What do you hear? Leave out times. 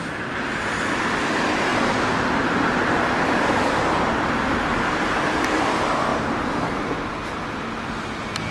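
Road traffic: a vehicle passing by.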